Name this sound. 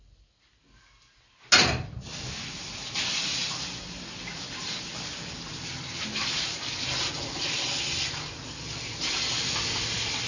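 water tap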